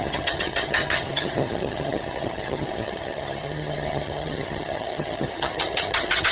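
Light hammer taps on wood as short wooden spacers are knocked into a door-frame rail: a quick burst of about five taps about half a second in, then a faster run of taps starting about five and a half seconds in. A mechanical fan hums steadily underneath.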